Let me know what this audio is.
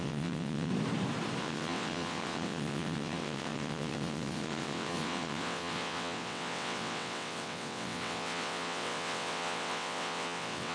Rain and thunder.